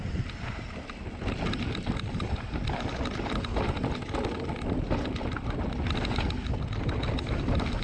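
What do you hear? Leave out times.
Mountain bike riding fast down a dirt trail: tyres rolling over dirt and the bike rattling and clattering over bumps, with wind buffeting the microphone.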